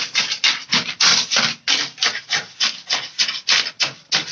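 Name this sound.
trowel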